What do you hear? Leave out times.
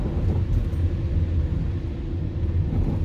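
Car driving on a wet road, heard from inside the cabin: a steady low rumble of engine and tyres on wet pavement.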